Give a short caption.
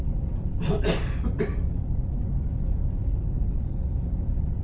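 Steady low rumble of a container ship's engine and machinery heard inside the wheelhouse.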